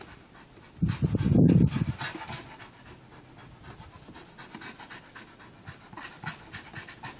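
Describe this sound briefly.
Staffordshire Bull Terrier breathing hard while it hangs on a tire swing by its jaws.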